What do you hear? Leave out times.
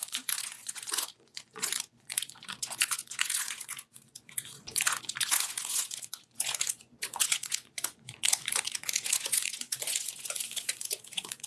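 Clear plastic wrapping crinkling and crackling as hands pull it off a paperback book, in irregular rustles with short pauses between.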